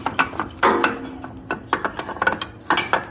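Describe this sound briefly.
Metal clinks, clanks and scrapes of a new exhaust downpipe and catalytic converter assembly being handled and fitted into place under a Ford F-150. The knocks come irregularly.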